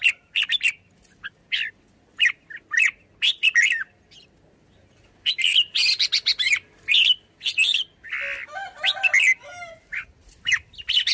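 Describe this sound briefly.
A caged red-whiskered bulbul calling over and over in short, sharp chirps that come in quick runs.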